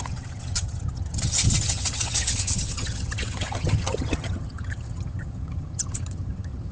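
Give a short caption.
Water splashing and sloshing as Jack Russell terriers swim and wade in shallow water, in several short bursts.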